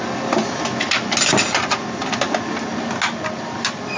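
A handful of short, sharp clinks and knocks of kitchen utensils and dishes at a sushi counter, the loudest about three seconds in, over a steady background hum.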